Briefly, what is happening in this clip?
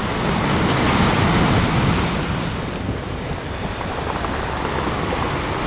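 Ocean surf washing in steadily.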